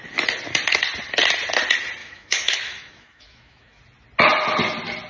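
Plastic water bottle charged with aerosol spray: a sharp crack, a quick run of clicks and crackles, then a loud pop just before four and a half seconds in that trails off in a short hiss.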